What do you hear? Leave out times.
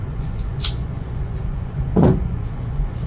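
Gloved hands handling a cardboard trading-card box.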